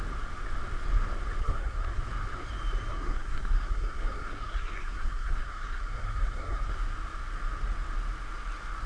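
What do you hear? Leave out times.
Wind rushing over a GoPro's microphone while riding a bicycle, a steady low rumble mixed with the rolling noise of the bike, with a faint steady hum underneath.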